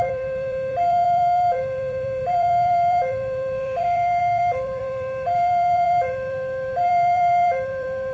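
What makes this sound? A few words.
level crossing alarm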